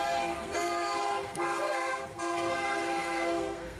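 Freight locomotive's multi-chime air horn sounding a steady chord in long blasts with short breaks, the warning signal of a train coming through a road grade crossing.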